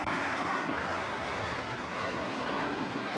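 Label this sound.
traffic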